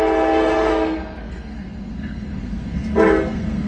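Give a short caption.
Nathan K5LA five-chime air horn on a Norfolk Southern GE C44-9W diesel locomotive, blowing for a grade crossing.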